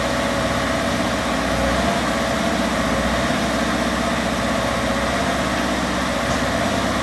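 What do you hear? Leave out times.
Backhoe loader's diesel engine running steadily at low revs, with a faint high whine above it that wavers slightly in pitch.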